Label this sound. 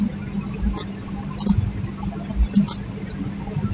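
computer mouse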